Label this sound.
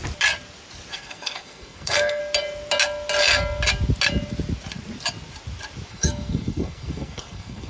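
cookware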